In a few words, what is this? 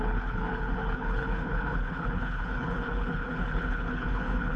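electric motorcycle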